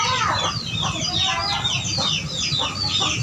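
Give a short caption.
Chickens calling without pause.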